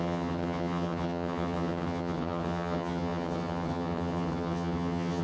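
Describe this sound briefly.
Steady low background rumble with a faint hum, even throughout.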